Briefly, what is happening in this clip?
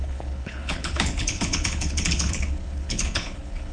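Typing on a computer keyboard.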